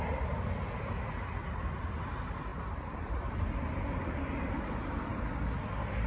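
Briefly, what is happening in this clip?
Outdoor street ambience: a steady rumble of road traffic.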